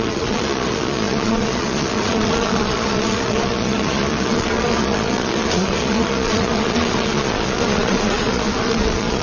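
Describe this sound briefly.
A crowd of honey bees buzzing at a hive entrance as they fly in and out: a steady, dense hum that wavers slightly.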